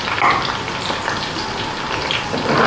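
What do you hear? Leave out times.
Okra deep-frying in hot oil in a kadai, a steady light sizzle.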